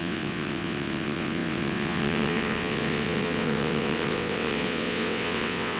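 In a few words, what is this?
gyrocopter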